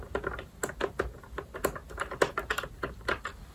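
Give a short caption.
Phillips screwdriver turning screws out of the plastic underside of a Shark Rotator vacuum's floor nozzle: a run of irregular small clicks and ticks of metal on screw and plastic.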